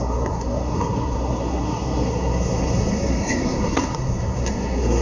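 Tennis serve: one sharp pop of the racket strings hitting the ball, about four seconds in, over a steady low background rumble.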